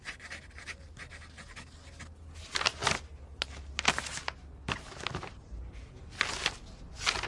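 A pen scratching across paper as a signature is written, then sheets of paper rustling in a series of short rustles as the pages are handled and leafed through.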